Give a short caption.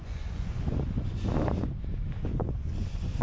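Wind buffeting the camera microphone: a loud, gusty rush heaviest in the low end, with a few brief dips between gusts.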